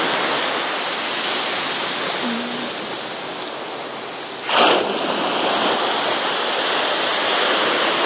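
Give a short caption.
Surf washing on the shore.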